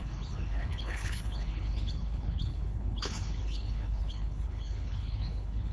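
Small birds chirping repeatedly over a steady low outdoor rumble, with a few brief clicks, the sharpest about three seconds in.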